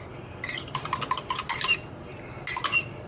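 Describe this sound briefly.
Metal fork clinking against the inside of ceramic mugs while beating raw egg, each tap ringing briefly. The taps are irregular.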